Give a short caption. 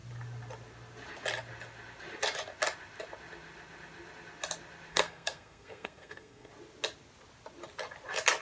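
Scattered small plastic clicks and taps, about ten at irregular intervals, from fitting a clip-on close-up lens onto an instant camera's lens and handling the camera.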